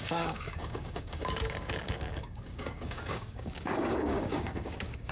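Scattered clicks and taps of hand tools working wet concrete, with a louder rough scraping rush about three and a half seconds in.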